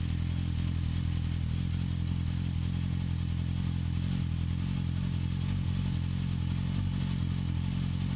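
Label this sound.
motorcycle exhaust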